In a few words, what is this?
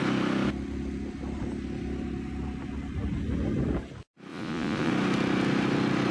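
quad bike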